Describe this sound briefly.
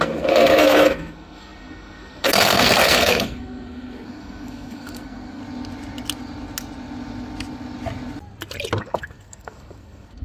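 Sharp metal clicks and knocks from a rusted light machine gun's parts being worked loose and taken apart by hand.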